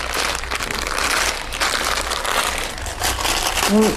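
Steady crinkling and rustling with many small clicks, from things being handled as outfits are brought out.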